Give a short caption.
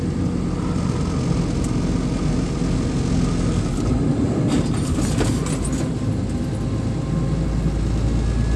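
A vehicle's engine and road noise while driving uphill, heard from inside the cab as a steady low rumble.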